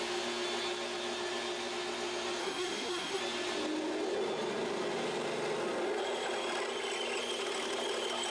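Grizzly G0602 benchtop metal lathe switching on and running steadily, its gear train giving a steady whine, while a half-inch drill bit in the tailstock chuck bores into the spinning workpiece. A thin high whine joins in during the second half.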